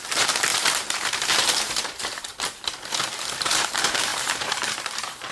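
Brown paper takeout bags crinkling and rustling as two people unroll them and open the tops, a dense crackle that stops near the end.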